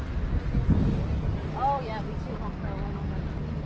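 Steady low outdoor rumble, with a brief voice about two seconds in.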